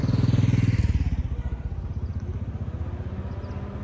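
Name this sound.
vehicle engine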